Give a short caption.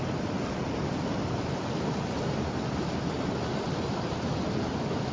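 River rapids rushing over rock ledges.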